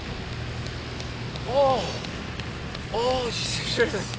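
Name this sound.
golf club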